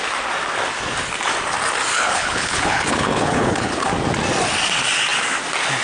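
Ice hockey skate blades scraping and carving on rink ice, louder for a second or so in the middle, with a few short sharp knocks.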